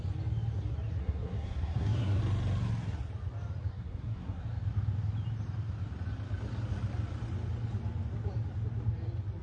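A motor vehicle's engine running close by as a steady low hum, swelling louder for about a second one and a half seconds in.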